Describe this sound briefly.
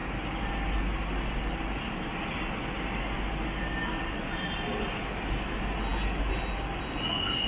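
Siemens Inspiro electric metro train running, heard from inside the car.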